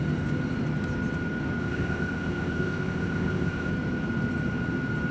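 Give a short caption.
Boeing 737-800's CFM56-7B jet engines at taxi idle, heard from inside the cabin: a steady hum with a thin, high whine over a deeper drone.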